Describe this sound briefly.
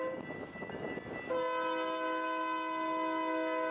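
Diesel freight locomotive horn sounding the grade-crossing signal: two long blasts, one short.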